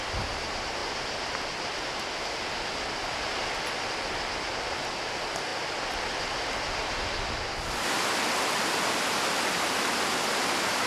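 Steady rush of cascading river water. About two-thirds of the way through it jumps louder and brighter, and the low rumble under it drops away.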